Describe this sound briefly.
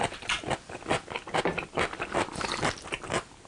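Close-miked eating: crunchy bites and wet chewing of a pickle.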